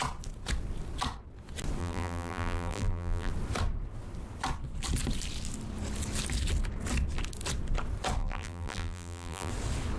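Glittery blue slime being pressed and stretched by hand, giving off a rapid, irregular run of sharp wet clicks and pops over a soft squishing sound.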